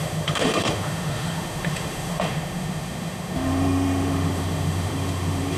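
A glass pot lid clinks a few times in quick succession, just under half a second in, over a low steady background hum. A little over halfway through, a steady mechanical drone with a low buzzing tone starts and keeps running.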